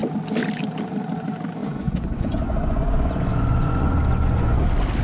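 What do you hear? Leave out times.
Honda 8 hp twin-cylinder four-stroke outboard running low.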